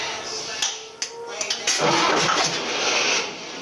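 Starter motor cranking a naturally aspirated Cummins 5.9 diesel on its first start attempt, after a couple of sharp clicks, turning over unevenly from about one and a half seconds in until near the end.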